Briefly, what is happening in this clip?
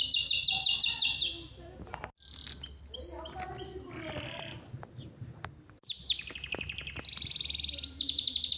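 High-pitched bird calls: chirps and fast trills in quick series.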